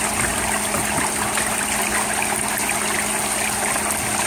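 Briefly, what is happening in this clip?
Steady rain falling on an asphalt-shingle roof and gutter, an even hiss with scattered sharp taps of drops.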